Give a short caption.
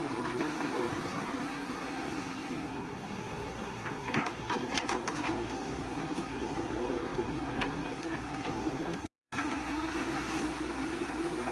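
CAT 312BL excavator's diesel engine running steadily with a constant hum.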